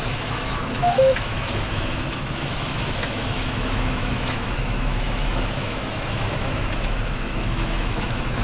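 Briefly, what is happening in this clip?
John Deere tractor engine running steadily while the tractor drives over the field, heard from inside the cab as a low drone.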